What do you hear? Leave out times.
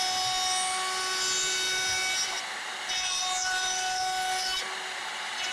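A table-mounted router spinning a bearing-guided chamfer bit, cutting a bevel along the edge of an MDF panel. The motor's steady whine carries through, with rasping cutting noise coming and going in about five passes.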